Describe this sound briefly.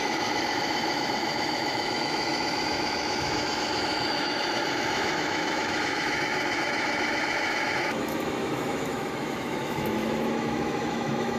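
Engine sounds of radio-controlled model trucks and tractors, running steadily over a dense background din.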